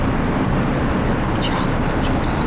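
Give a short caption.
Marker writing on a whiteboard.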